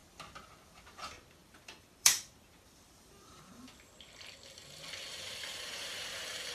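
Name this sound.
water-cooling pump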